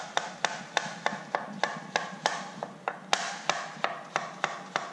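Kitchen knife slicing peeled plantains into thin rounds on a plastic cutting board, the blade tapping the board about three to four times a second, with a short pause about three seconds in.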